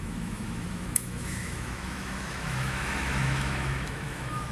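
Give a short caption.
Metal parts of a dismantled diesel injection pump clinking as they are handled.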